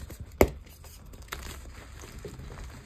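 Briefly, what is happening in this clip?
Hands squeezing and crumbling gym chalk blocks and cornstarch powder in a metal bowl: soft, irregular crunching and crinkling of powder and chalk crumbs, with a few sharper cracks as pieces of chalk block break.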